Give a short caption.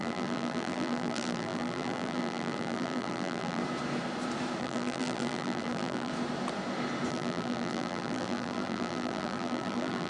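Steady electrical hum and fan noise of a running DingTec ZL3000-S high-frequency PVC welding machine.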